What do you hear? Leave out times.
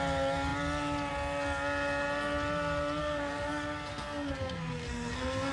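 Sport motorcycle engine held at high, steady revs during stunt riding.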